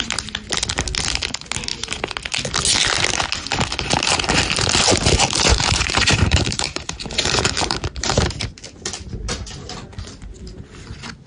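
Foil trading-card pack being torn open and crinkled as the cards are worked out of the wrapper, in dense crackling bursts. It thins to soft scattered rustles after about eight seconds as the cards are handled.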